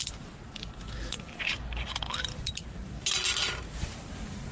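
A string of sharp clicks and clinks of glass and metal tableware being handled, the busiest cluster about three and a half seconds in, over a low steady background rumble.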